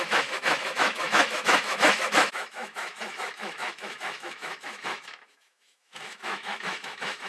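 Narrow-bladed handsaw cutting through a wooden board in quick back-and-forth strokes, about three or four a second. The sawing stops briefly a little past halfway, then goes on more softly.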